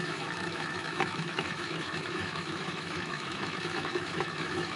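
Stand mixer running steadily, its dough hook churning a wet, high-hydration dough in a steel bowl, with a few faint clicks. The dough has gathered into one smooth mass and pulled away from the bowl's sides: the end of kneading, with the gluten fully developed.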